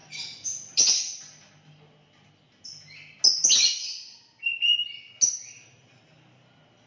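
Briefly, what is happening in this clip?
Caged sooty-headed bulbul (kutilang) singing.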